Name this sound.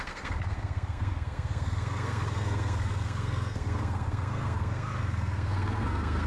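motorcycle engine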